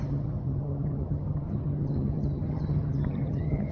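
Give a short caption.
Wind buffeting the microphone: an uneven low rumble throughout.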